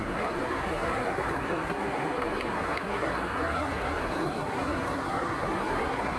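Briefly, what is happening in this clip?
Steady rushing noise of a BMX bike being ridden along a road: wind on the action camera's microphone and the tyres rolling on asphalt. A few brief knocks from bumps are heard along the way.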